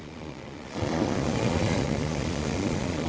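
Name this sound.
ocean waves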